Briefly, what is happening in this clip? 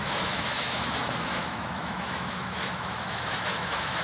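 Dry leaves rustling as they pour and are shaken out of a plastic bag, with the bag itself crinkling, over a steady rumble of wind on the microphone.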